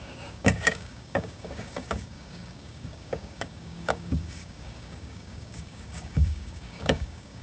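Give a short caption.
Irregular sharp clicks and taps of a small screwdriver prying at a plastic quick-release clip on a fuel line at the fuel pump cap, working the clip loose.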